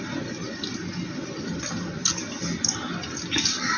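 Eating sounds of fried chicken being torn and chewed: a few scattered soft smacks and clicks over a low steady hum.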